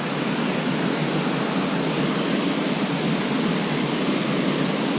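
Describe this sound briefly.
Steady rush of river water pouring over a low mill dam's spillway.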